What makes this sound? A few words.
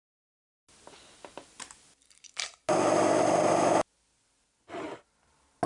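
blender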